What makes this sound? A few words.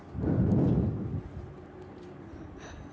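spoon stirring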